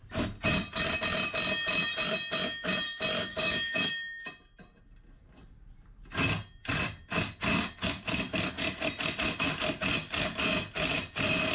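Cordless impact driver hammering bolts down through a long socket extension in two long bursts, with a short pause between them. The steel wheel rim that the bolts go into rings with a steady metallic tone under the rapid hits.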